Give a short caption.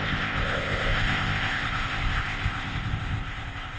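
Wind rushing past a helmet-mounted camera over the inline-four engine of a BMW K1300S at speed.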